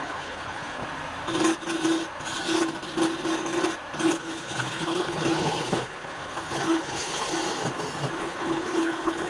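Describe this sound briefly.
Wood lathe running while a hand-held turning tool cuts the spinning wooden spindle, a steady machine hum under a rasping cutting noise.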